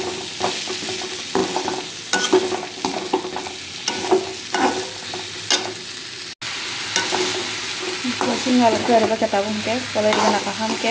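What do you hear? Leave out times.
A perforated metal spoon stirs chopped green vegetables through sizzling masala in a steel wok.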